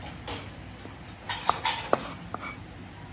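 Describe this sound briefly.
Kitchen knife mincing lemongrass on a wooden cutting board: quick knocks of the blade on the board in several runs.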